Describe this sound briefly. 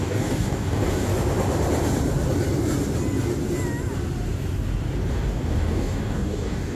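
Norfolk Southern freight train rolling past close by: a steady loud rumble of wheels and cars on the rails.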